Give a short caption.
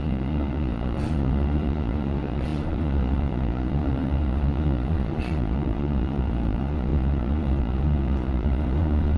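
JR Central 313 series electric train running along the track, heard from the driver's cab: a steady rumble of wheels on rail with a few sharp clicks.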